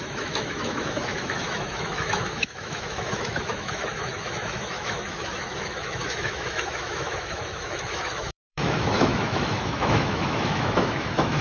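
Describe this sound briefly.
Hail and rain falling in a steady hiss, with scattered sharp ticks of hailstones striking.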